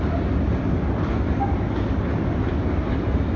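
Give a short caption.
Deep-level metro escalator running on its long climb: a steady low rumble of the moving steps and handrails.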